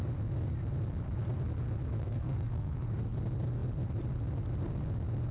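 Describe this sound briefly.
Rain noise on an outdoor nest camera's microphone: a steady, loud low rumble with an even hiss above it.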